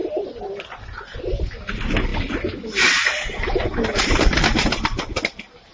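A flock of Saharanpuri high-flyer pigeons cooing in a loft. A loud rustling flurry sets in about two and a half seconds in and lasts a couple of seconds before the sound drops away.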